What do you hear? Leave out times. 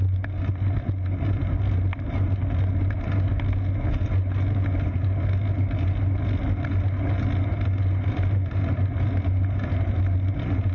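Loud, steady low rumble of wind and road vibration picked up by a seat-post-mounted GoPro Hero 2 in its housing as a bicycle rolls along a paved path.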